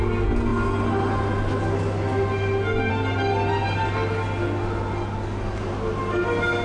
Bristol Temple Meads Station Entrance
City of Bristol, UK, 13 March 2003, ~12:00